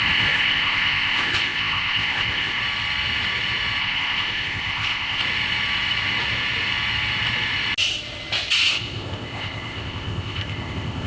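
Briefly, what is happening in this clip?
Steady shop machinery noise from a fiberglass tank build.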